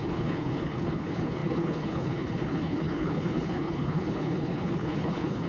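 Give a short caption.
Steady low drone inside the cabin of an Airbus A319-112 taxiing with its CFM56 engines at idle, with a few faint light ticks.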